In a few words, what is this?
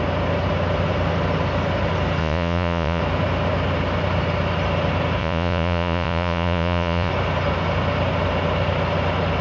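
aircraft ground noise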